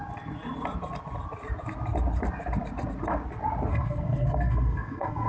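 A thin utensil stirring a sticky glue mixture in a stainless steel bowl, scraping and rubbing with scattered small clicks and a few sharper taps against the metal.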